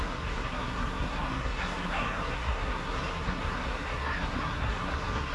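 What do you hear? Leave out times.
Idling diesel semi-truck engine, a steady low rumble.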